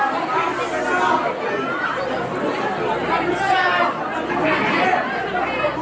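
Crowd chatter: many voices talking over one another, with no single speaker standing out.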